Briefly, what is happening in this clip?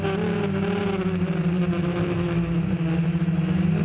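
DJI Phantom quadcopter's four electric motors and propellers buzzing steadily in flight, the pitch shifting slightly as the throttle changes.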